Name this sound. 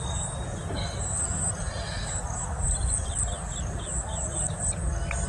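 insects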